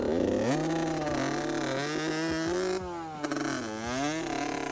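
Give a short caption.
Dirt bike engine revved up and down again and again while the rear wheel spins in loose dirt, the rider working the clutch to push the stuck bike up a slope.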